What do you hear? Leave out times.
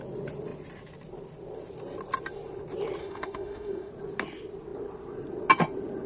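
Aluminium camping cookware being handled: the frying pan's folding wire handle clicking and the pan knocking against the other pots as it is set down. A few sharp metallic clinks.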